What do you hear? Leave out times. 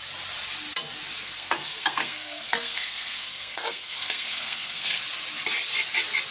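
Beef and beef liver sizzling in hot oil in a frying pan while a metal spatula stirs them, with scattered scrapes and knocks of the spatula against the pan.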